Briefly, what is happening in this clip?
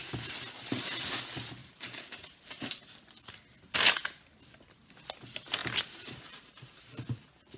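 Packaging being handled.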